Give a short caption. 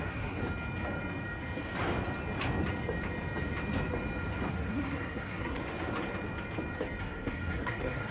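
Train of CET coal hopper wagons rolling past at close range.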